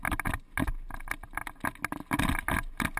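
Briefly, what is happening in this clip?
Mountain bike riding a rough dirt singletrack: a dense, continuous clatter of rattles and knocks as the bike runs over bumps and stones, easing off briefly a few times.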